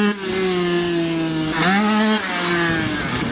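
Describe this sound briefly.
Youth dirt bike engine revving hard as it accelerates, the pitch climbing, holding and dropping back again and again as the throttle is worked.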